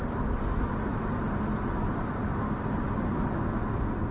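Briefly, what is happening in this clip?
Ferrari SF90's twin-turbo V8 with a Novitec sport exhaust, heard from inside the cabin.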